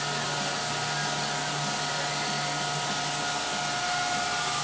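TIG welding on sheet steel: a steady hiss with a constant whine over it from the TIG welder and its arc, and a low hum that fades about three and a half seconds in as the arc stops.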